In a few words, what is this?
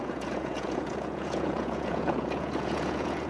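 aircraft engine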